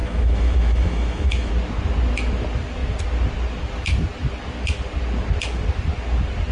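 About seven sharp, light clicks at uneven intervals, from fingers handling the wireless microphone gear, over a steady low rumble.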